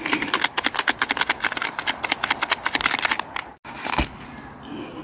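A safety razor and its zippered hard case being handled: a quick run of light clicks and taps for about three and a half seconds, then after a short gap a single knock.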